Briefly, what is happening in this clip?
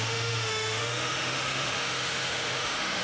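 Supercharged engine of a super stock two-wheel-drive pulling truck held at high revs under full load as it drags the sled. The pitch wavers up and down as it goes.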